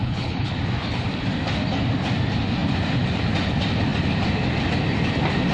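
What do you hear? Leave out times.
Passenger train passing close by, led by a diesel locomotive.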